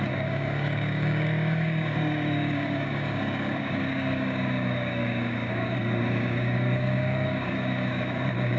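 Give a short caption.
Honda CB1000's inline-four engine running under way, its pitch rising and falling again and again as the bike speeds up and slows through curves, over a steady hiss of wind and road noise.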